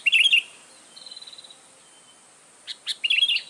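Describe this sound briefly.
Sooty-headed bulbuls (kutilang) calling.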